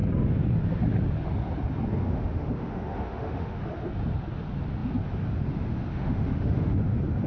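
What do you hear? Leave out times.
Surf breaking and washing up a black volcanic sand beach, with wind buffeting the microphone.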